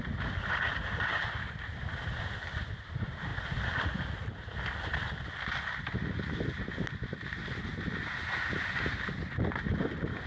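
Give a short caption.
Wind buffeting the microphone during a fast run down a snow slope, mixed with the continuous scrape of edges carving the snow.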